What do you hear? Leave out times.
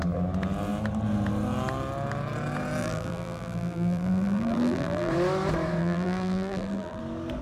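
Race-car engines, Ferrari Challenge cars and a Porsche 911 GT3 Cup, revving and easing off as they pass one after another through a bend.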